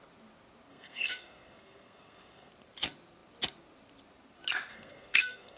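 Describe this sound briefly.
A Zippo-style windproof lighter's hinged metal lid flicked open and snapped shut over and over: seven sharp metallic clicks, some with a brief high ringing ping.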